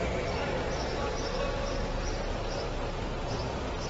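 Steady low background noise: the hiss and hum of an open microphone in a pause between the auctioneer's calls, with a faint high steady tone from about half a second in.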